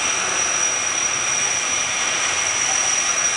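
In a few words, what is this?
jet engine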